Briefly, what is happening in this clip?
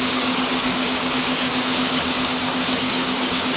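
Gentle rain: an even, steady hiss of falling rain, with a steady low tone held underneath.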